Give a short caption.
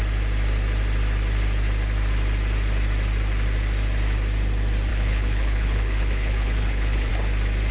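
Honda Civic Si's four-cylinder engine idling steadily just after a cold start, a constant low hum.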